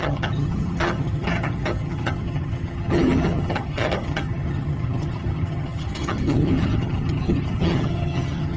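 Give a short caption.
Heavy diesel engine running steadily at low revs, most likely the JCB backhoe loader working beside the overturned trolley, with scattered knocks.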